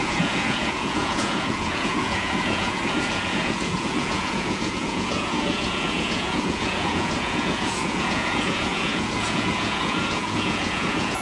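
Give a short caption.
Rotary milking parlour machinery running steadily: a continuous mechanical rumble with a dense patter of small clicks and a faint steady hum.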